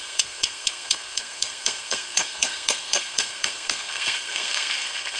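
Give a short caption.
A tent stake being hammered into the ground: one lone strike.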